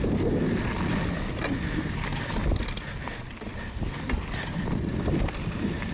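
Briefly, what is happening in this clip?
Mountain bike being ridden over a sandy, root-covered trail.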